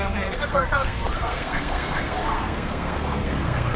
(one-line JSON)
{"title": "Jianggong Rd., 大甲區大甲里 - Walking on the road", "date": "2017-03-24 15:10:00", "description": "Temple fair market, Fireworks and firecrackers", "latitude": "24.35", "longitude": "120.62", "altitude": "61", "timezone": "Asia/Taipei"}